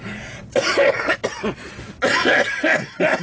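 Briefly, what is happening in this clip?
A man coughing hard in a fit.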